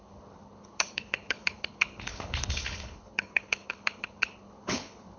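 A pet conure clicking with its beak and tongue: two quick runs of sharp clicks, about five or six a second, with a short rustle between them and a few single clicks near the end.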